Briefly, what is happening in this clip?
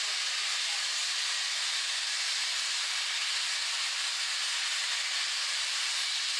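Steam hissing from the standing LMS Princess Coronation class Pacific 46233 Duchess of Sutherland.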